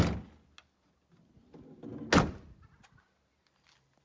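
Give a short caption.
The two rear doors of a Mercedes Sprinter camper van slammed shut one after the other.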